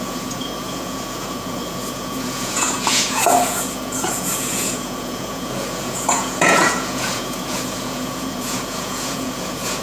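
Metal spoon clinking and scraping against a stainless steel mixing bowl as soft dough is scraped out: two sharp, ringing clinks about three seconds apart, the first a little louder, with fainter scrapes around them.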